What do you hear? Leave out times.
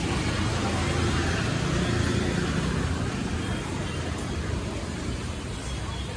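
Street traffic.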